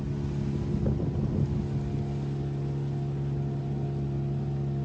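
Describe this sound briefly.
A small boat's outboard motor running steadily at cruising speed, its note holding even.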